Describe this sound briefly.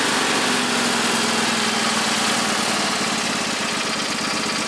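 Husqvarna YTH2448 riding mower engine running just after a cold start on choke and part throttle.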